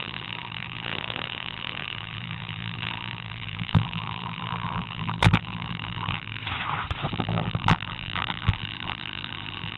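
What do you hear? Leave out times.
Quad bike (ATV) engine running steadily, heard from on board the machine.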